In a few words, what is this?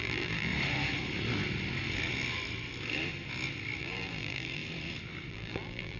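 dirt bike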